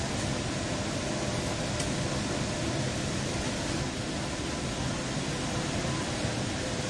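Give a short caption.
Steady rumble and hiss of a Central Link light rail car running at speed, heard from inside the car.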